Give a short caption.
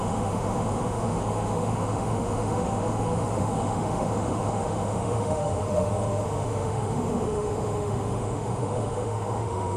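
Front-loading washing machine on a spin cycle: a steady motor whine over a low hum from the spinning drum.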